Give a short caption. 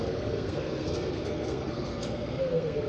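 Cabin noise of a Proterra BE40 battery-electric bus under way: a steady low rumble from the road and tyres.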